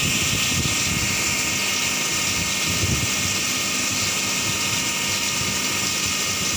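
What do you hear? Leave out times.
Turn-mill CNC lathe turning a spinning workpiece under coolant spray: steady machine running with a constant hiss and whine.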